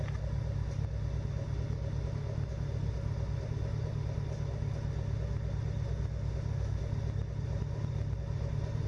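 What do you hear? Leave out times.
2012 Chevrolet Camaro's L99 6.2-litre V8 idling just after start-up through a GM Performance off-road axle-back exhaust, a steady deep rumble from the tailpipe.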